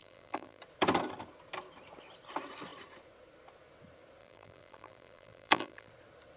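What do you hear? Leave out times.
Traxxas TRX-4 Defender RC rock crawler working over rocks: short bursts of electric whirring from its drive motor and 9imod 60 kg steering servo, mixed with knocks of tires and chassis on stone.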